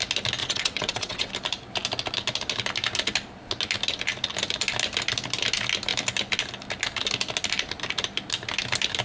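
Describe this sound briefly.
HHKB Pro2 keyboard with stock Topre switches and stock keycaps being typed on quickly, a dense, even stream of keystrokes.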